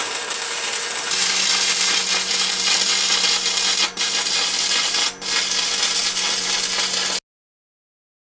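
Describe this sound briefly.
Arc welding on steel rods.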